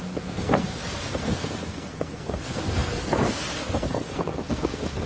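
Strong wind buffeting the microphone over rough, whitecapped water, with waves splashing and surging gusts about half a second in, around the middle and near the end.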